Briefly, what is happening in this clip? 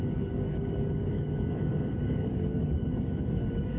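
Jet airliner's underwing turbofan engines heard from inside the cabin as they spool up for takeoff.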